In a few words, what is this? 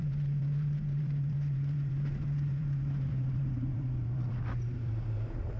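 vehicle engine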